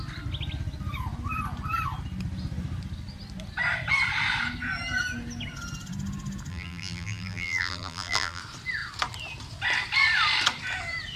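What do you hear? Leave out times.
Several birds calling over a low steady rumble.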